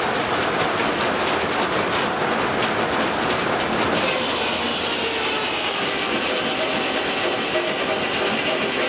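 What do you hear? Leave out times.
Steam-driven sawmill's large circular saw cutting through a log on the moving carriage, a dense rattling rush.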